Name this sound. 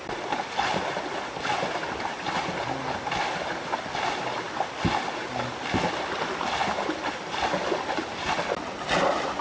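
boat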